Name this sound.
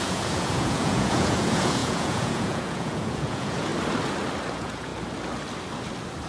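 ocean waves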